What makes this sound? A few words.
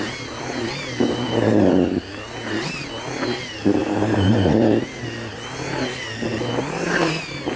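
drill mixer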